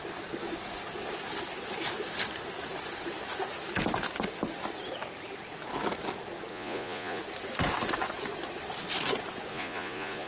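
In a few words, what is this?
handling noises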